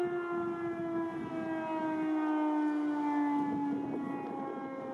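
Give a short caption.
Outdoor warning siren wailing.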